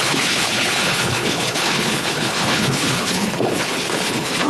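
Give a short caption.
Press-room hubbub as a news conference breaks up: a steady murmur of people moving and shuffling, with a few sharp clicks.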